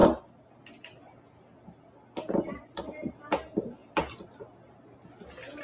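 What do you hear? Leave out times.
Knife knocking on a kitchen countertop while cutting a stick of butter, with handling of its wrapper.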